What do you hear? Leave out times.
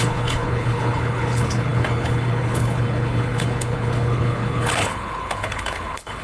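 Metal parts of a dismantled blender motor clinking and knocking as it is handled.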